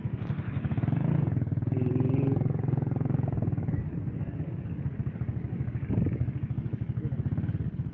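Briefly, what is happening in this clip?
Small motorcycle engine running steadily at low speed, heard from on the bike itself, with people's voices around it.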